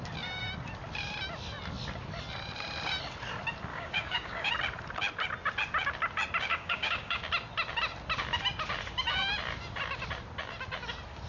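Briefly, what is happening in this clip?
American coots calling during a territorial fight.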